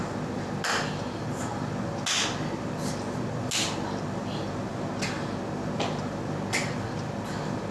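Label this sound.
hand clap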